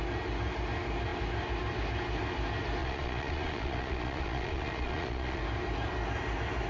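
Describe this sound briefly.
Steady engine drone with a heavy low rumble and a faint constant hum, unchanging throughout.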